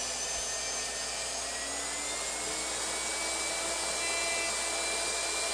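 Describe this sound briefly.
Blender motor starting up.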